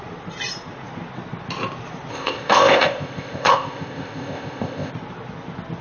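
A metal ladle clinking and scraping against the inside of a metal pressure cooker as it is worked through boiled mince and lentils to fish out the whole spices. There are a few sharp knocks, the loudest about two and a half seconds in and another a second later.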